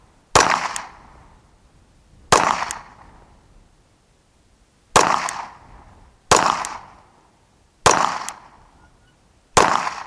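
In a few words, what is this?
pistol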